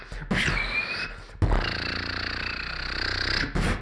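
A beatboxer's voice into a handheld microphone, holding drawn-out notes: a short one, then a longer low buzzing one of about two seconds, between the quick percussive hits.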